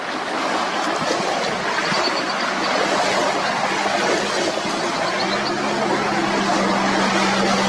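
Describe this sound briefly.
High wind gusting and choppy lake water splashing against the shore: a rushing noise that rises and falls.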